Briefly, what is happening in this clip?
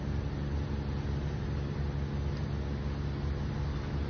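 Large engine of heavy machinery running steadily with a loud low drone and a steady hiss over it.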